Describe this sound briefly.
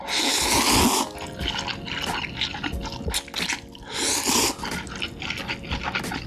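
Close-up slurping and chewing of cream buldak fried noodles from a paper cup: about six loud slurps, two of them long, with wet chewing and mouth clicks between.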